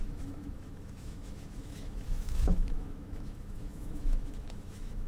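Crochet hook and yarn rustling and scratching as half double crochet stitches are worked, with one small click about two and a half seconds in.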